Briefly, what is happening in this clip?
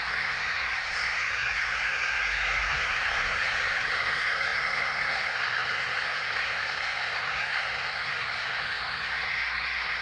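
N scale model freight cars rolling past on the track: a steady, even noise of small metal wheels on the rails.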